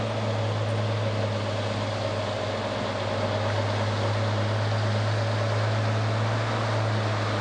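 Peterbilt 359 semi tractor's diesel engine running as the truck pulls slowly forward, black smoke from its stacks, a steady low drone.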